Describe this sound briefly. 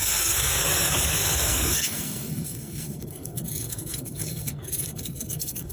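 Freshly poured molten metal setting in a sand mould: a low rumble.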